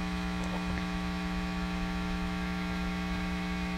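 Steady electrical hum made of several fixed tones, with a faint hiss underneath. It is the background buzz of the recording chain.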